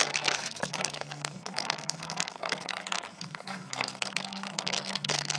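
Clear plastic toy packaging crinkling and crackling as it is handled and opened, in a dense run of quick, irregular crackles.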